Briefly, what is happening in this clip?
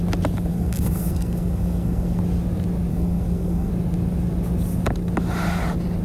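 Steady low electrical-sounding hum over a rumbling background noise, with a few faint clicks and two brief rustles.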